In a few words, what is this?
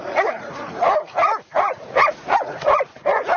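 dog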